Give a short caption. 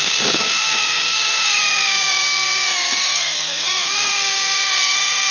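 Angle grinder with a wire wheel brush running against a rusty bench vise, scouring off the rust. Its whine wavers and dips in pitch as the brush is pressed onto the metal.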